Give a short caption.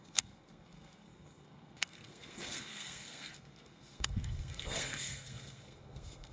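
A baitcasting rod and reel being worked while fishing a soft-plastic worm. Several sharp clicks come from the reel and rod.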